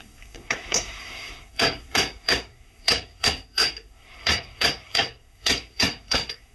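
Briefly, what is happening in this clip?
A small copper-headed mallet tapping a round metal part into place on a lathe carriage.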